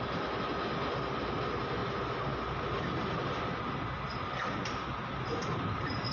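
A heavy diesel engine running steadily, with a few faint clicks about four and a half seconds in and near the end.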